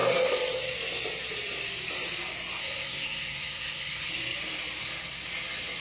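A pot clanks onto the stove with a short ring, then a steady hiss and sizzle comes from the stove as the pot of water for a boiled egg heats.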